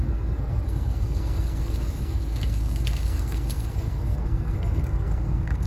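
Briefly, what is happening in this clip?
Boat-trailer coupler and safety chains clinking and rattling as the trailer is hitched to a tow ball.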